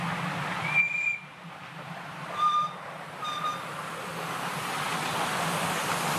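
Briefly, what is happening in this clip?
Miniature ride-on steam locomotives.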